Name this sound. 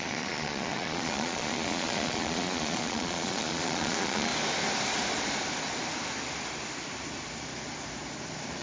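ocean waves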